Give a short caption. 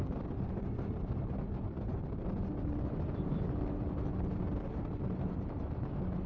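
Bajaj Platina 100 motorcycle's single-cylinder four-stroke engine running at a steady cruise, with heavy wind noise on the microphone.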